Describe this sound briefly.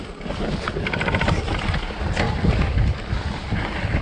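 Mountain bike descending a rocky gravel trail: wind buffets the camera microphone while the tyres roll over stones, with frequent short rattles and knocks from the bike over the rough ground.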